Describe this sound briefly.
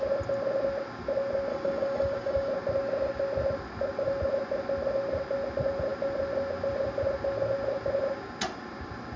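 Radio transceiver's CW sidetone.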